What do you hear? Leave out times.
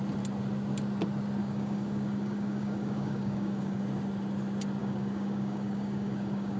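A car's engine hums steadily with tyre and road noise on a snow-covered street, heard from inside the car.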